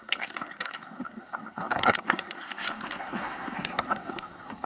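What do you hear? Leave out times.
Seawater splashing and sloshing against a bodyboard's nose-mounted camera, in irregular bursts as the rider paddles.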